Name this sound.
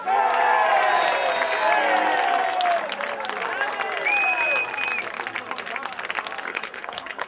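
crowd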